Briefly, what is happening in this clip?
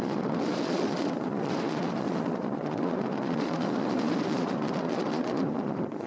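Wind buffeting the microphone at a sailboat's bow, over the steady rush of water along the hull as the boat moves through open sea.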